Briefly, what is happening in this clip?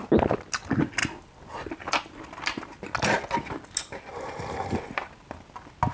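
Close-miked eating sounds: chewing and crunching, with many light clicks of wooden chopsticks against styrofoam bowls.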